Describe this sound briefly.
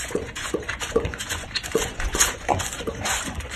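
Two dogs, a golden retriever and a black dog, licking and lapping frozen dog ice cream out of plastic bowls.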